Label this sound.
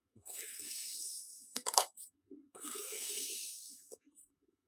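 kinetic sand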